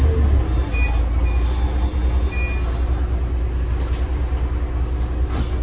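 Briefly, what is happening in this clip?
Heuliez GX 137 city bus under way, its Iveco Tector 7 six-cylinder diesel engine running with a steady drone over a heavy low rumble.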